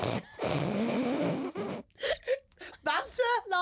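A woman's voice making a loud, raspy, drawn-out vocal noise for about two seconds, followed by short pitched voice sounds.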